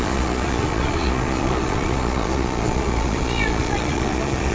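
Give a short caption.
Outdoor city ambience: a steady low rumble with faint voices in the distance.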